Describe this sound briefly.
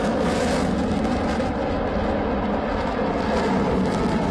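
Su-30SM fighter's twin AL-31FP turbofan engines: loud, steady jet noise as the aircraft manoeuvres overhead.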